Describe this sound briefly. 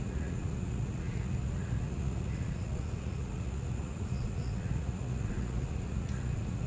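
Evening outdoor ambience: night insects trilling steadily in several high pitches, with short chirps repeating over them, all over a steady low rumble.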